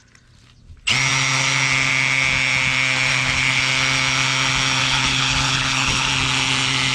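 Cordless electric drill starting suddenly about a second in and running at a steady speed with a steady whine, driving a screw-threaded tent peg clockwise into decomposed-granite soil; the peg is going in smoothly.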